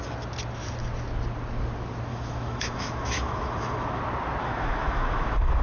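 Small wooden puzzle pieces being slid apart and handled, giving faint rubbing and clicking, with a couple of sharper wooden clicks about two and a half seconds in. A low rumble comes in near the end.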